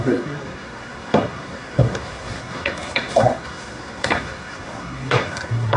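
Scattered light clicks and taps, about seven over six seconds, as a lampshade is handled and its thin metal wire frame is taken out and fitted back in.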